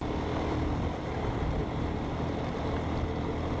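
Steady rushing noise of wind buffeting the camera microphone, heaviest in the low rumble, cutting in abruptly just after the start and cutting out abruptly near the end.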